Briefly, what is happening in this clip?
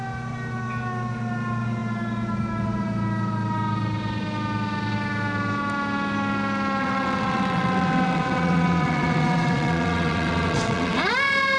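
Federal Q2B mechanical siren on a 1990 Pemfab/3-D pumper fire engine, winding slowly down in pitch.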